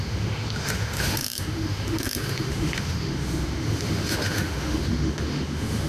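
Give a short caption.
Fishing reel clicking and ratcheting as a hooked catfish is played and reeled in.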